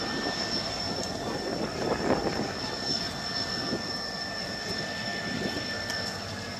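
Freight train of covered box wagons rolling slowly past as it departs: a steady rumble of wheels on rail, with faint high steady tones over it.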